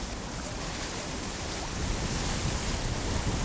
Quartier des Bruyères, Ottignies-Louvain-la-Neuve, Belgique - Reeds
Wind in the reeds, near the Louvain-La-Neuve lake.